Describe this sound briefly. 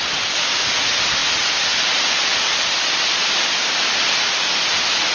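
Waterfall pouring in two streams down a rock cliff: a steady, even rushing hiss of falling water, heavy in the highs with little bass.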